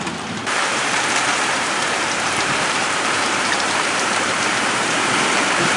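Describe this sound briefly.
Heavy rain pelting a glass patio table, a dense steady hiss of drops.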